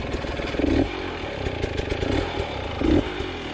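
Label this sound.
dirt bike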